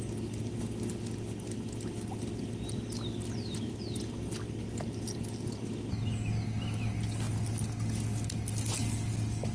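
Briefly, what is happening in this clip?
Fishing rod and reel handled during a topwater lure retrieve: soft pattering and scattered clicks.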